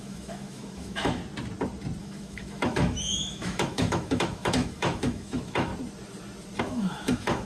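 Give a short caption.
Clicks, taps and knocks of hands working on a washing machine's sheet-metal rear bracket and its wire connectors.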